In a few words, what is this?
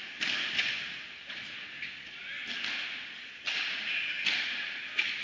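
padel ball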